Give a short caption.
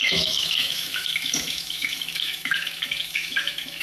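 Chicken pieces sizzling and crackling in hot oil in a kadai as they are lifted out with a metal spider strainer, with a few sharp knocks of the strainer against the pan.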